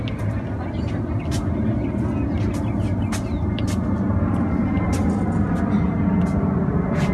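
A low rumble that grows steadily louder, with scattered light clicks and faint voices over it.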